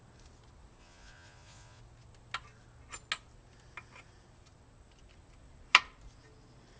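A handful of light clicks and taps from metal fittings being handled as a turbo oil drain line's slip coupling and AN fitting are worked into place, with one sharper click about six seconds in.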